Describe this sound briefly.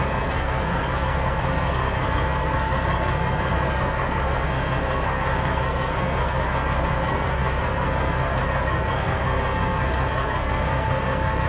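1999 Kenworth W900L's diesel engine idling steadily, with an even low throb and a constant tone over it.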